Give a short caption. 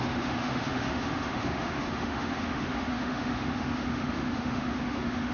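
Diesel-hydraulic BB303 shunting locomotive's engine running steadily with a strong low hum as it hauls passenger coaches slowly away.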